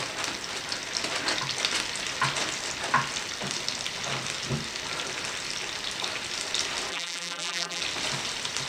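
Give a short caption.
A block of butter melting and sizzling in a frying pan.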